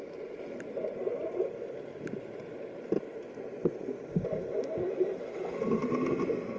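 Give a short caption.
Muffled underwater noise from an action camera in a waterproof housing, submerged in the sea: a steady low rush with scattered sharp clicks and knocks.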